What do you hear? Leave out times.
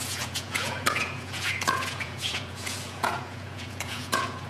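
A long pickleball rally.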